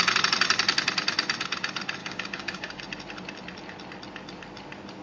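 Relay-switched hard-drive pulse motor clicking in a fast, even rhythm, growing steadily fainter as its drive pulses die away.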